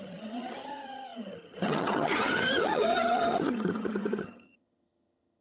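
A five-inch FPV quadcopter's motors whine, rising and falling in pitch. Then, about one and a half seconds in, it crashes into bamboo scaffolding: a sudden loud clattering impact with the motors still whining, which lasts under two seconds, tails off, and cuts out.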